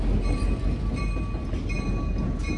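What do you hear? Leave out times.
An MBTA diesel locomotive rolls slowly past close by.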